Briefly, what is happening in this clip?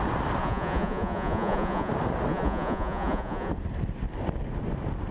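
Wind rushing over a helmet camera's microphone during a parachute descent: a loud, steady rumble with hiss that swells and eases slightly.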